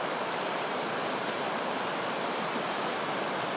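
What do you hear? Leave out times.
Ducks on a river, mallards by their look, giving a few short quacks in scattered bunches over a steady rushing background noise.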